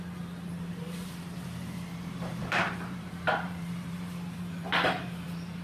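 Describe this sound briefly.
A knife cutting the crust off a loaf of bread on a tray.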